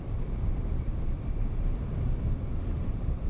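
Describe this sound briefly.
Wind noise on the microphone over the Suzuki GSX-8S's parallel-twin engine while riding.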